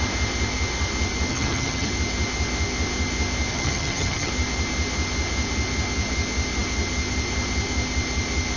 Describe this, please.
Washing Machine Rinse, Empty, Spin
Washing machine rinsing, emptying out and doing a spin cycle.
domestic-appliances, rinsing, spin, spin-cycle, washing, washing-machine, water